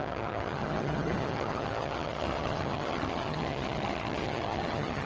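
Shallow mountain river rushing and splashing over rocks close by, a loud steady rush of white water.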